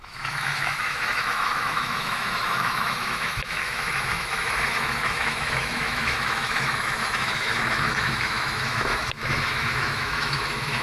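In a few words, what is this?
toy train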